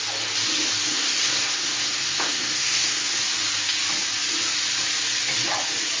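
Shrimp with green and red peppers and garlic sizzling steadily in oil in a frying pan, being sautéed, with now and then a light stroke of a wooden spatula stirring them.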